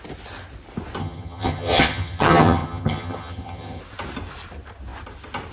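A few clunks and clicks of a lawn tractor's front wheel and hub parts being handled and fitted back onto the spindle, the loudest a sharp clunk about two seconds in.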